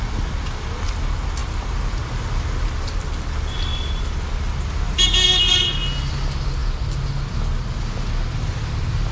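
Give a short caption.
Road traffic: vehicle engines rumbling as they pass.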